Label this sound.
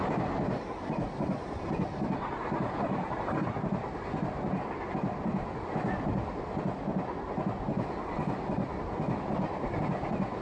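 train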